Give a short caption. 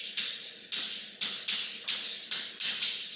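Chalk on a blackboard as words are written.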